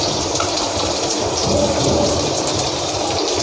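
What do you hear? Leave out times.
Chopped onions, tomatoes and green chillies sizzling steadily in hot oil in a wok.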